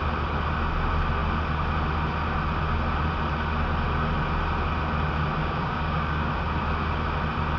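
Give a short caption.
Light aircraft's engine and propeller running steadily in flight, heard inside the cockpit as a loud, even drone with wind noise.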